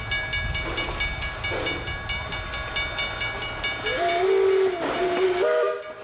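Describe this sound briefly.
A train running.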